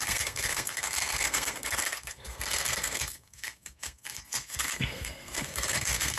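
QiYi Valk 3 Elite magnetic 3x3 speedcube turned quickly by hand: a fast, uneven run of plastic clicks and clacks as the layers turn and snap into place, with a brief pause a little past halfway.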